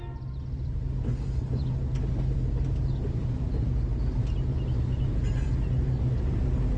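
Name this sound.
motorcycle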